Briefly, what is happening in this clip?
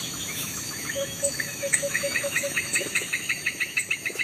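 Tropical swamp-forest insects buzzing steadily at a high pitch.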